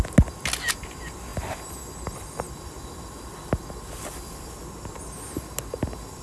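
Two or three sharp taps within the first second, the loudest about half a second in. After them come a handful of scattered light clicks over faint steady background hiss.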